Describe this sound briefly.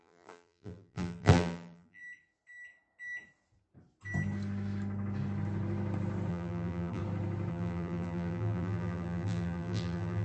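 Panasonic microwave oven being shut and started: a couple of knocks as the door closes, three keypad beeps as the time is set and a start beep.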